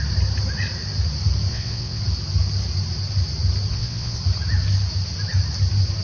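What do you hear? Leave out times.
Outdoor ambience: a steady high drone of insects over a low, fluctuating rumble.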